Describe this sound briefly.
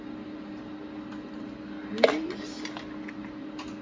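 Scattered light clicks and taps as an oil dropper and bottle are handled against a seized vintage Kenmore sewing machine during oiling.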